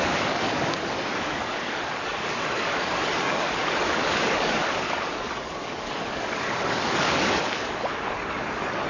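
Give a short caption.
Small surf washing in and drawing back over a shell-covered shoreline, a continuous wash that swells in several surges.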